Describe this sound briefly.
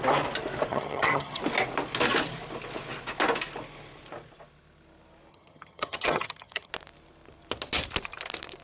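Steel excavator track rolling over and crushing small hard coloured balls.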